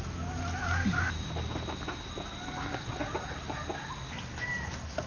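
Chickens clucking in short, wavering calls.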